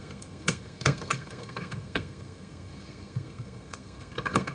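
Scattered light clicks and taps of a 2.5-inch drive's metal mounting bracket against the laptop chassis as the drive is handled and fitted into its bay, with a quick run of clicks near the end.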